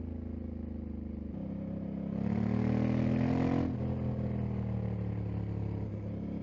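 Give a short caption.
Honda Africa Twin 1100's parallel-twin engine on the move.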